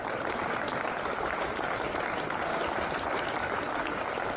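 Large crowd of spectators applauding: dense, steady clapping of many hands, kept up at a loud level.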